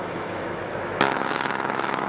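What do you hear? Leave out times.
Little Bird light helicopter running steadily, its turbine and rotor making a pitched drone. Four sharp bangs from weapons fire or impacts break through it.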